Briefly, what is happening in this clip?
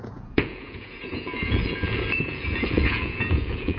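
An RCA CRT television's broken glass screen being struck again and again with a pitchfork.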